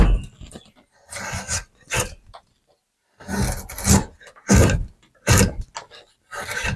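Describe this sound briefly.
Drawknife shaving a wooden workpiece held in a bench vise: a run of short, irregular scraping strokes.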